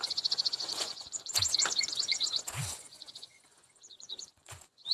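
Small birds chirping: fast high trills and short rising calls, with a few soft knocks in between.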